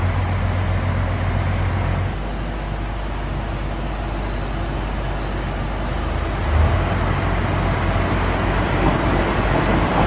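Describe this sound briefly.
Single-car JR Shikoku 1000 series diesel railcar running at low speed.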